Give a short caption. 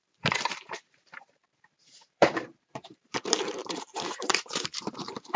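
A 2016 Panini Prime Signatures cardboard card box being torn open and its foil-wrapped pack crinkling as it is handled. The crackling and tearing come in irregular bursts with short pauses between them.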